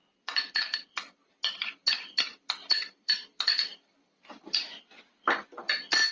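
Metal spoon clinking and scraping against glass and stainless-steel bowls as grated coconut and spices are spooned out. A quick run of about a dozen sharp clinks in the first four seconds, then a few sparser ones.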